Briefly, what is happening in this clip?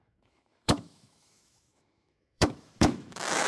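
Consumer aerial firework shells from a 12-shell Giant Panda set going off.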